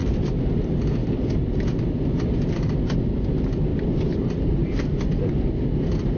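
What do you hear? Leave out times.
Steady low roar of a jet airliner's engines and rushing air, heard from inside the passenger cabin.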